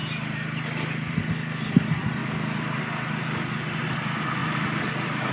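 A car driving along a gravel road, a faint steady rumble that grows a little louder toward the end, with a single light click about two seconds in.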